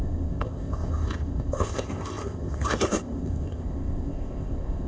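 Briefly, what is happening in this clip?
Close-up chewing and biting of food, with scattered short crunches and clicks.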